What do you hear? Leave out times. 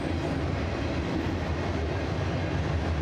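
Freight train cars rolling past close by: a steady, loud noise of steel wheels running on the rails, with a few brief sharp sounds along the way.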